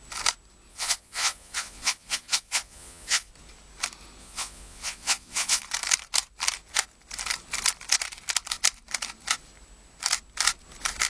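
MoYu AoLong V2 GT 3x3 speedcube being turned by hand: sharp plastic clacks of the layers turning, several half a second in uneven runs with short pauses.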